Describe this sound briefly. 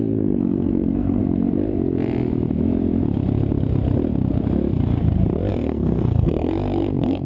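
Motocross dirt bike engine heard on board, revving up and dropping back again and again as the rider opens and closes the throttle around the track.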